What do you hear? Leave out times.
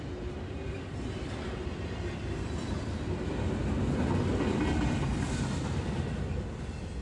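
Double-stack intermodal freight cars rolling past close by.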